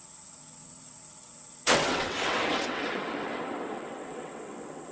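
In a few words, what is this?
rifle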